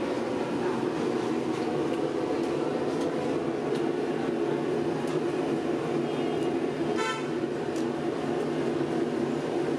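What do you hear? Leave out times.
A steady, loud droning hum.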